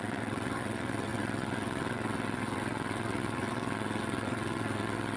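An engine idling steadily, with an even firing rhythm.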